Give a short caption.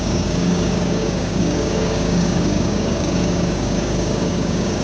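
Riding lawn mower's engine running steadily under load as it cuts through tall, overgrown grass, heard from the driver's seat.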